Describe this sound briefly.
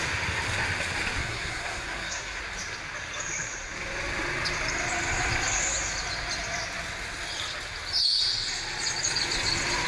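Go-kart engine running under the driver, its pitch climbing as it accelerates and dropping as it slows into corners, again and again.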